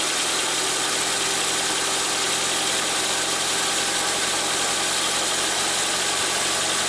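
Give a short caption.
Honda F22B1 2.2-litre four-cylinder VTEC engine running on its first start after a head gasket replacement.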